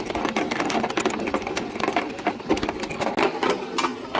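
Battery-powered toy fishing game running: its small motor turns the plastic pond, making a continuous, rapid, irregular plastic clicking and rattling.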